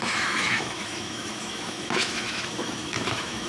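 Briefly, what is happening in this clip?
Kitchen knife tapping and scraping diced red bell pepper off a plastic plate into a ceramic bowl: a run of light, irregular clicks and taps.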